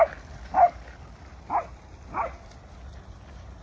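A dog barking four times in the first two and a half seconds, with the later barks fainter.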